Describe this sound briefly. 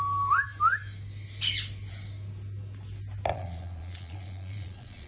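African grey parrots giving short rising whistles and squawks in scattered bursts.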